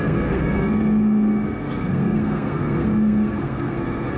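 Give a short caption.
Cabin noise of a Boeing 737-400 rolling and slowing on the runway after landing, its CFM56 engines at low power with a low hum slowly falling in pitch.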